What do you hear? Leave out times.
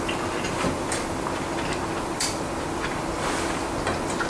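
Dwarf rabbit nibbling dry food from its bowl.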